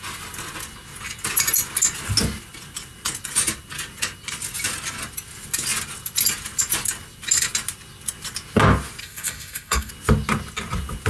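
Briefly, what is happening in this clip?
Small metal parts of a rusty hand vise and wire clinking and rattling as they are handled with gloved hands. A few dull knocks come at scattered moments.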